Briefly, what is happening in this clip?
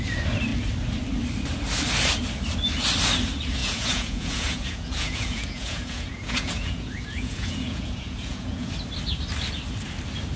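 Gloved hands rustling and scraping in soil and grass-clipping mulch in short bursts, with small birds chirping in the background over a low steady rumble.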